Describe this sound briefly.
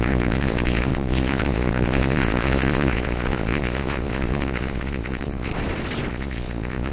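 Airflow rushing over the onboard camera of a Radian RC glider flying low on its landing approach.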